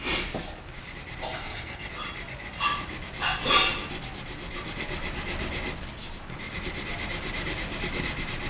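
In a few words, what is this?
colour pencil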